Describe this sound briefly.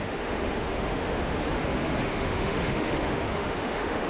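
Sea waves washing on a shore.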